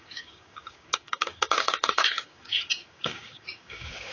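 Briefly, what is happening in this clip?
Small plastic toy pieces clicking and knocking as they are handled.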